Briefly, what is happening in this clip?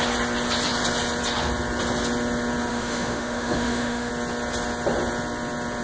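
Steady electrical mains hum with a stack of even overtones, faint throughout.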